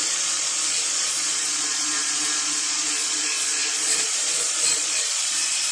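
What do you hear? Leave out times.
Angle grinder with a wire wheel running steadily against the truck's sheet-metal cab-corner seam, stripping seam sealer and paint: a steady motor whine under a harsh scratching hiss.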